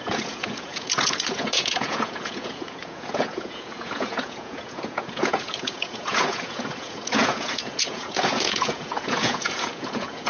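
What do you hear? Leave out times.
Irregular light clicks and taps of hands handling a coaxial antenna cable and working its connector with small hand tools.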